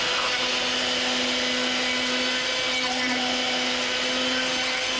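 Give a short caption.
Handheld electric stick blender running steadily at full speed with a constant whine, pureeing chopped vegetables with oil and vinegar in a plastic bucket.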